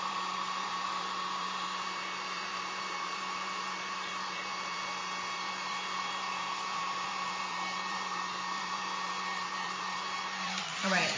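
Handheld electric heat gun running steadily, blowing hot air over fresh paint to dry it, with a steady low hum under the rushing air. It switches off about a second before the end.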